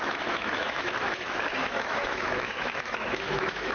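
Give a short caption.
Audience applauding.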